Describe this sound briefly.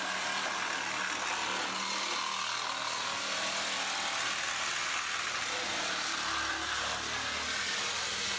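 Handheld electric cutting tool running under load as it cuts through a VW Kombi's steel chassis rail.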